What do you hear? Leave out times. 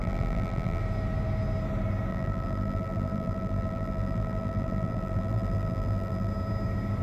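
Helicopter in flight, heard from inside the cabin: a loud, steady deep rumble under a constant high whine.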